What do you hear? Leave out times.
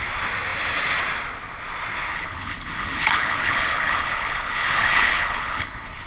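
Skis hissing through deep fresh powder snow, swelling and fading with each turn.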